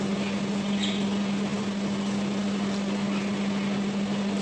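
Steady low hum of a running household appliance, one unwavering tone over a soft hiss, with a few faint small clicks.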